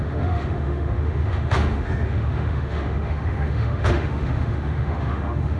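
A Volvo excavator's diesel engine running steadily under the chatter of a large crowd, with two sharp bangs about two and a half seconds apart as demolition work goes on.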